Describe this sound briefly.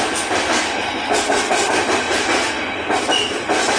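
Wagons of a container freight train rolling past at close range. The wheels clatter steadily over the rail joints in a continuous rumble and rattle.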